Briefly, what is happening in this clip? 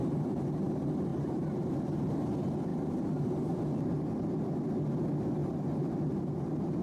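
Jet airliner cabin noise at cruise: the steady, unbroken rush of the jet engines and the airflow over the fuselage, heard from inside the cabin.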